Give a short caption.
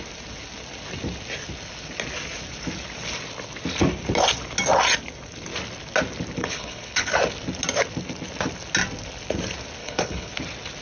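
Chicken pieces sizzling in a large metal pot as a silicone spatula stirs them.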